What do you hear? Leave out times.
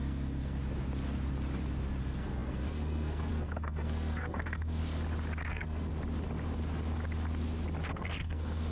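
Small inflatable boat's outboard motor running steadily under way.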